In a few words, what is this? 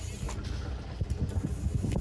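engine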